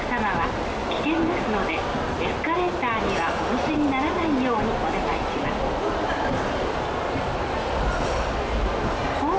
Osaka Station, escalator by baggage lockers - escalator voice
the voice comes from inside an escalator wall, no speaker to be seen. faint thumps of escalator steps. a jumbled space of hundreds passengers voices and announcements in the background. no one pays attention to what the escalator has to say.
近畿 (Kinki Region), 日本 (Japan), 31 March 2013, 18:53